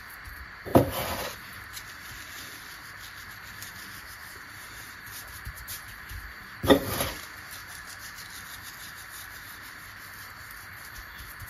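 Hand rubbing coarse salt into a raw pork tenderloin on a wooden cutting board, faint, with two brief louder scuffs about half a second in and about six and a half seconds in.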